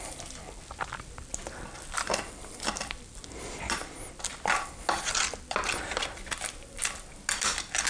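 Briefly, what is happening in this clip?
A slotted spatula scraping and clicking against a glass baking dish as it digs under and lifts baked lasagna rolls, with soft squishes of the cheesy pasta. Irregular small clicks.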